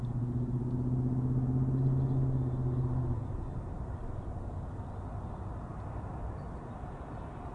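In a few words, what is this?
engine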